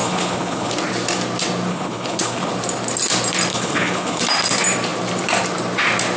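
Dogs moving on a hard wooden floor: collar tags jingling and claws clicking in scattered short bursts, the loudest about three and four seconds in.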